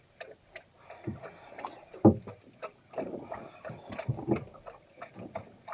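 Fishing reel clicking and ticking irregularly as the line is wound in while the jig is worked, with a few heavier knocks mixed in, the strongest about two seconds in.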